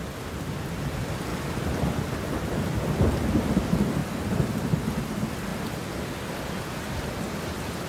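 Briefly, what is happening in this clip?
Thunderstorm: steady rain with several low rolls of thunder.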